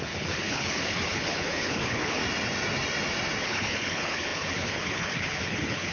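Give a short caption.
Typhoon-force wind and driving rain roaring on the microphone, a loud, dense roar that swells and dips in gusts.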